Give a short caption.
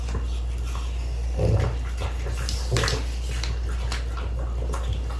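French bulldogs crunching and chewing apple slices fed by hand: faint, crisp, irregular crunches.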